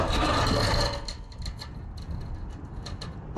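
A short piece of freshly roll-formed sheet-metal K-style gutter scraping and rattling as it is picked up off a plywood board, loudest for about the first second, followed by scattered light clicks and ticks of the thin metal being handled.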